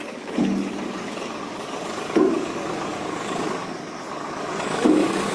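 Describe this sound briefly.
Diesel farm tractor engine running as it pulls a trailer loaded with heavy logs.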